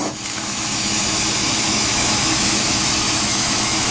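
Glassworking torch flame burning with a steady rushing hiss, dipping briefly just after the start, while it heats a borosilicate glass tube to a molten glow.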